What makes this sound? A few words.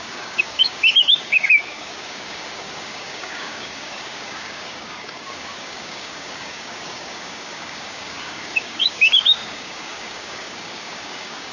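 bulbul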